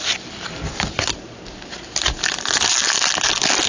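A few soft clicks of cards being handled, then from about two seconds in, a dense crinkling as a trading-card pack's shiny wrapper is torn open.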